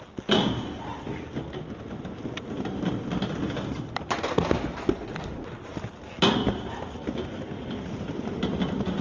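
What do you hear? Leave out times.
Skateboard wheels rolling over concrete paving.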